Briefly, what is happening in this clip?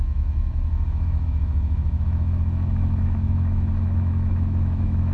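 ATV engine running steadily as it drives along a dirt track, a loud low drone.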